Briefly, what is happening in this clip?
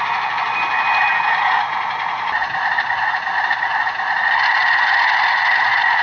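Sound-equipped HO-scale model ALCo diesel locomotive playing its onboard prime-mover sound as it pulls a short train: a steady diesel engine rumble from the loco's small speaker, without deep bass.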